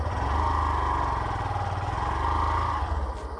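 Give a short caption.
Motorcycle engine running steadily as the bike rides along.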